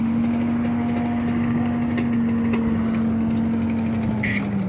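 Aircraft engine droning steadily overhead, its pitch dropping a little near the end as it passes. A brief high chirp sounds just before the pitch drop.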